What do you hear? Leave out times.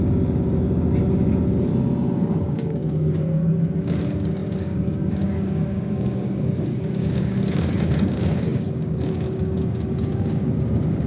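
Inside a moving battery trolleybus: electric traction drive whining in steady tones over the rumble of tyres on the road.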